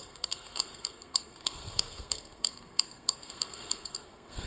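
Quick, irregular light clicks and scrapes of a screwdriver tip poking at a broken-off steel bolt down a hole in an aluminium cylinder head, with a dull knock near the end.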